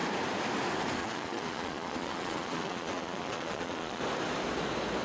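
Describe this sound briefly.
A swollen, muddy creek rushing steadily, still running high after a flood.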